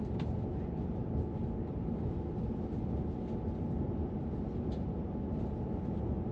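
Steady low rumble of a Transwa Prospector diesel railcar travelling at speed, heard from inside the passenger cabin, with a few faint clicks over it.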